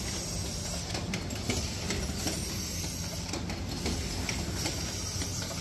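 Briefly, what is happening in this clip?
Octagonal paper tray forming machine running: a steady mechanical clatter with regular clacks as the forming press cycles, over a steady hum.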